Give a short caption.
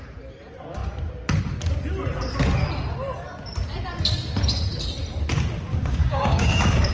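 Indoor volleyball rally in a gymnasium: several sharp smacks of hands and forearms striking the ball.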